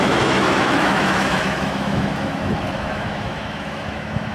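A Seibu Railway electric commuter train running past and away, its rolling noise loudest at first and fading steadily as it recedes.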